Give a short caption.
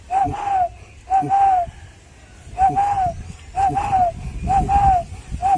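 Spotted dove cooing over and over.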